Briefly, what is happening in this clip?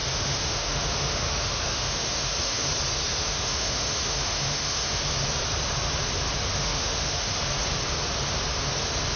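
Iwata spray gun with a platinum air cap spraying clear coat: a loud, steady hiss of compressed air atomising the paint, with a low steady rumble of the spray booth's airflow beneath.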